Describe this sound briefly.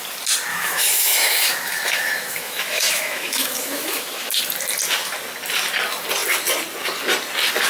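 Two people eating fried rice with their hands: wet chewing and mouth sounds with many small scattered clicks, as fingers work the rice on the plates.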